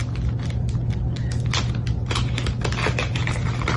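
A gift's packaging being opened by hand: a run of short crinkles, rips and sharp clicks.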